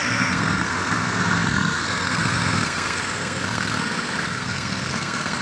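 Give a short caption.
Small petrol engines running steadily at a water-well drilling rig: the engine-driven water pump that feeds the drilling water and the engine on top of the drill rig.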